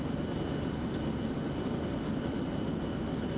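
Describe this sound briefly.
Airliner cabin noise in flight: the steady roar of the engines and rushing air heard from inside the cabin, with a few faint steady tones over it.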